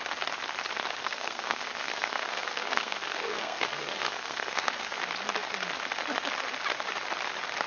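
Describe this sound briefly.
Downpour: heavy rain falling steadily, a dense patter of drops on surfaces, with faint distant voices under it.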